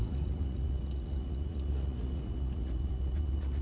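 A 2009 Dodge Ram 1500's 5.7 L Hemi V8 idling steadily, a low rumble heard from inside the cab.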